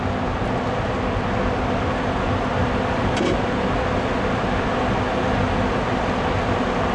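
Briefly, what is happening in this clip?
Beef broth boiling hard in a wide frying pan: a steady rushing, bubbling noise.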